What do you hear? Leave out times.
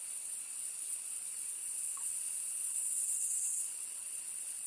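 Insects singing.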